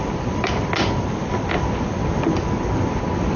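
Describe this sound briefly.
Scattered metallic clicks and taps of a bolt-on cover bracket and its bolts being fitted by hand.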